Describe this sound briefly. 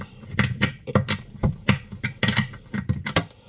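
Worktop connector bolt being tightened with a 10 mm open spanner: quick, irregular metal clicks and rattles as the spanner is worked round and refitted on the nut.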